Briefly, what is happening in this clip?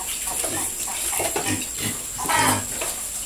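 Farm animals calling in short, irregular calls.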